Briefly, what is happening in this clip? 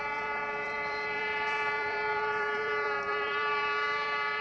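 Electroputere 060-DA (LDE2100) diesel-electric locomotive sounding its horn.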